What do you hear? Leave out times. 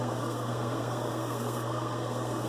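Vintage George & Sons Sheffield straight razor scraping through lather and stubble in faint, brief strokes, over a steady low hum.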